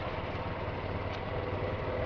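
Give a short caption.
Golf cart under way, picking up speed from a slow roll.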